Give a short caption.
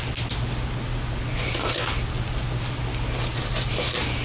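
Heavily taped mailing package being cut and pulled open by hand: scattered clicks, scrapes and short rips of packing tape and cardboard.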